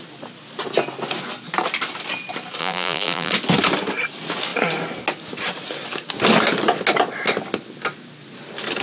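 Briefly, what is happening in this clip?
Irregular knocks, clicks and rustling from a person moving about close to the camera, bending over an office chair and handling the device.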